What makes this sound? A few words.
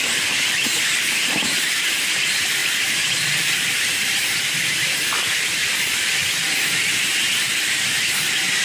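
ambient noise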